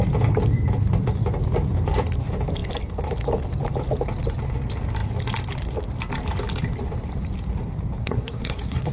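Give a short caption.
Indian Runner ducklings splashing and dabbling their bills in a shallow tray of water: many small, irregular splashes and patters.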